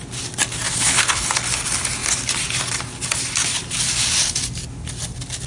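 Construction paper rustling and scraping in short, irregular scratches as a paper strip is threaded over and under the slits of a paper loom and pushed into place.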